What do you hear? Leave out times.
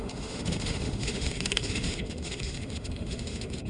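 Wind buffeting and tyre rumble on the microphone of a camera riding along on a moving bicycle, a steady loud noise with a few small knocks from bumps in the path.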